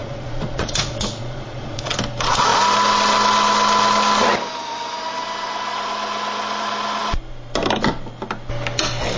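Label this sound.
coffee grinder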